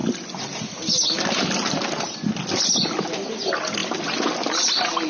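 Dye liquor splashing and sloshing in an indigo vat as a wet cloth is plunged and worked by gloved hands, with a splash every couple of seconds.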